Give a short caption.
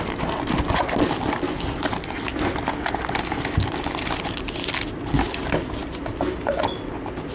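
Plastic wrapping and card packs being crinkled and torn open by hand as a sealed box of trading cards is opened.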